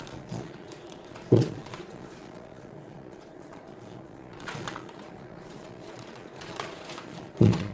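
Hands kneading moist chapati dough of wheat flour and mashed potato in a bowl: a soft squishing, crumbling rustle, broken by a few dull thumps, once about a second in and twice near the end.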